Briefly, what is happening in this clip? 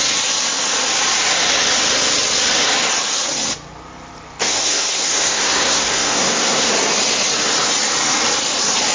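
Pressure washer spraying water onto a plastic tarp.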